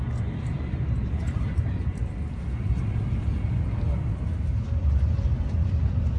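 Interior running noise of an N700-series Shinkansen: a steady low rumble heard inside the passenger carriage.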